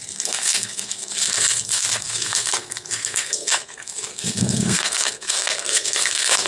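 Bubble wrap and clear packing tape crinkling and crackling in the hands, in irregular sharp crackles, as the tightly taped seal is picked at and peeled.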